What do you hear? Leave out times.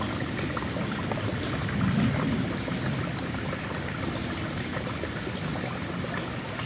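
Outdoor background noise.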